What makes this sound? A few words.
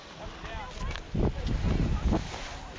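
wind noise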